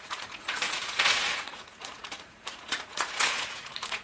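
Small plastic Lego accessory pieces clicking and clattering onto a hard tabletop as a bag of them is emptied, with a brief rustle of the plastic bag about a second in.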